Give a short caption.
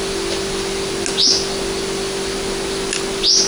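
Sharp clicks of a finger pressing the buttons on a Victron BMV-700 battery monitor.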